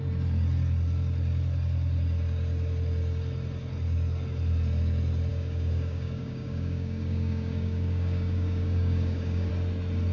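Heavy recycling machinery running: the material handler's grapple and the cable shredder it feeds make a steady low engine drone with a constant mid-pitched whine, dipping briefly a few times.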